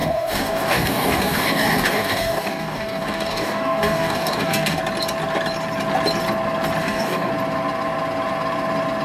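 Drill press running with its bit cutting into a metal tube: a steady motor whine under the scraping of the cut.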